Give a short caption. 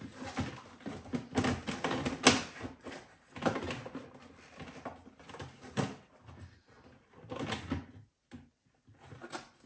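Hollow plastic parts of a portable bucket toilet knocking, clattering and scraping as they are handled and fitted together inside the bowl. The knocks come irregularly.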